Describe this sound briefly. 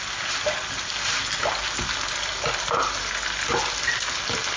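Beef pieces sizzling in oil in a nonstick frying pan as puréed tomatoes are added.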